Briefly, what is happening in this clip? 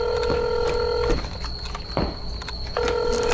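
Telephone ringback tone.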